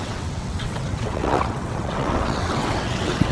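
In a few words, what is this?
waves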